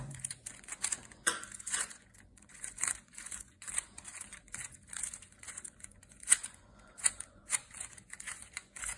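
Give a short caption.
Hollow plastic balls of a ball cube puzzle clicking and rattling against each other as the puzzle is twisted and rearranged by hand.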